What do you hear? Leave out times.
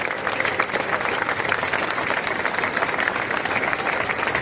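A large crowd applauding steadily, the dense clapping of many hands.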